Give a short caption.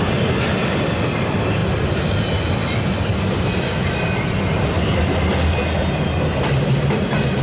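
Double-stack intermodal container well cars rolling past on the rails.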